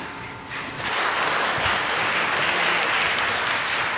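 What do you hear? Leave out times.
The last chord of a school symphony orchestra rings away.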